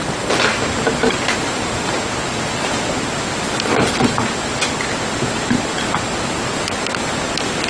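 Scattered light clicks and taps from handling the opened battery charger's circuit board and case, with a louder cluster of knocks about three and a half seconds in.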